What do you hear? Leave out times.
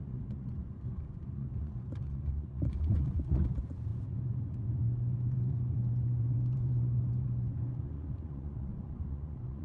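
Car engine and road noise heard from inside the cabin while driving, the low engine hum swelling and easing several times.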